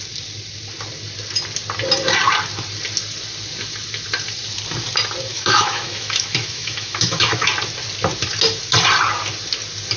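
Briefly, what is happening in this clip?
Rosquillas (ring doughnuts) sizzling steadily as they deep-fry in hot oil in a frying pan.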